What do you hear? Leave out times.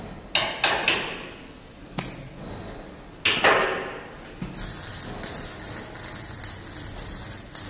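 Sharp metal clanks and knocks in a steel fabrication workshop.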